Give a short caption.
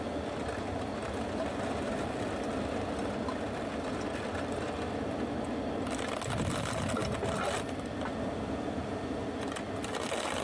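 Wildfire burning through black spruce forest.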